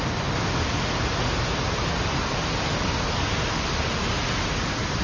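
Kuang Si Falls' cascades rushing steadily into the pool, an even hiss of falling water.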